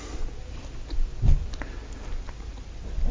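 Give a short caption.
Chewing of small pieces of dry, brittle freeze-dried steak: faint, irregular crunching like biting into a cracker.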